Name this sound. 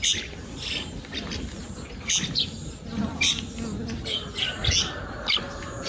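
bulbul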